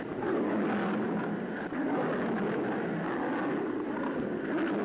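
Lion and tiger growling and snarling as they fight, a continuous dense rumble on an old film soundtrack.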